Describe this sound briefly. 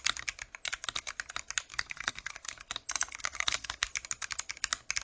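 Continuous fast typing on a wooden-cased TADA68 mechanical keyboard with lubed Gateron Ink Black linear switches on a steel plate, recorded close up. It is a rapid run of keystrokes.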